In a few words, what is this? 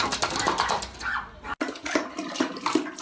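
dog drinking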